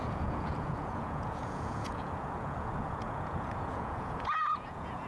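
A single short, high honk about four and a half seconds in, rising briefly then held, over a steady outdoor background hiss.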